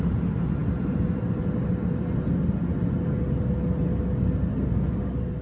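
Steady drone of an airliner cabin in flight, the engines and rushing air running evenly with a faint constant hum on top. It drops away at the very end.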